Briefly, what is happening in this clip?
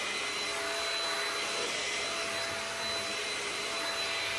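Stick vacuum cleaner with a powered brush-roll floor head running steadily as it is pushed back and forth over an area rug: a continuous rush of air with a steady high whine, and a middle tone that drops in and out.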